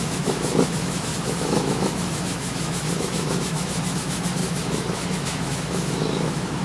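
A hand rubbing a Siamese cat's fur in quick strokes, over the cat's steady purring.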